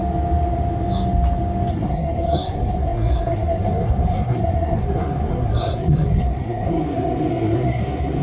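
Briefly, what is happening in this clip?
Freight train locomotive running along the track, heard from the driver's cab: a steady low rumble with a constant hum over it, and brief high-pitched squeaks now and then.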